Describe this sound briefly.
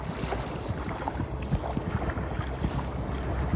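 Wind buffeting the phone's microphone: a loud, uneven low rumble that rises and falls in gusts.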